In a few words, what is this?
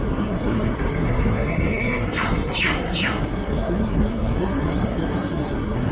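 surf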